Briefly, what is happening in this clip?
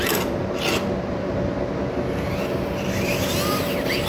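Micro RC crawler (Axial SCX24) driving over rock and brick: its small electric motor and gears whine in short rising and falling spurts.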